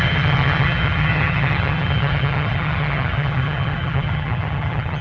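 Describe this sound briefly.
Dassault Falcon 900EX business jet's three Honeywell TFE731 turbofans spooling up to takeoff power.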